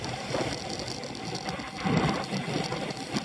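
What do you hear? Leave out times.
Riding noise of a Scott Foil road bike in a criterium, picked up through a handlebar-mounted camera: continuous rattling and whirring from the bike and the road, dense with small clicks, over a faint steady whine.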